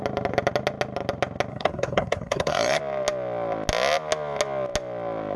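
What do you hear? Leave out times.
Old two-stroke moped engine running with its muffler off, blipped up and down with a loud, crackling exhaust.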